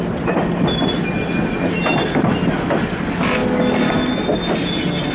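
Passenger train cars rolling past close by: wheels clicking and knocking irregularly over the rails, with a few faint, thin, high-pitched wheel squeals.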